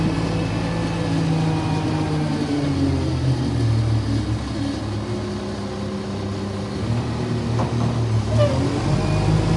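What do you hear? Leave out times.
Rear-loader garbage truck's diesel engine running close by. Its pitch rises and falls a couple of times as the truck moves off along the street.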